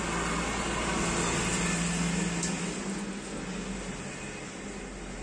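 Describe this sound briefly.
A motor vehicle passing by.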